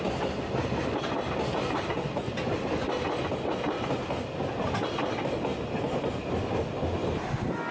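Freight container train passing: the wagons' wheels clatter over the rail joints in a steady clickety-clack over the rumble of the rolling train. The sound cuts off abruptly near the end.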